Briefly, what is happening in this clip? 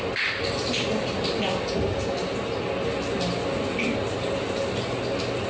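Water in a bathtub during a child's hair wash.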